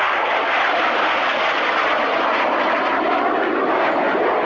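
BAC Jet Provost's Viper turbojet in a display flypast, a loud, steady jet rush that settles lower in pitch near the end.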